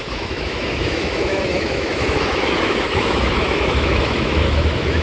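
Surf washing in at the shoreline with wind buffeting the microphone: a steady rushing noise with a low rumble that grows louder toward the end.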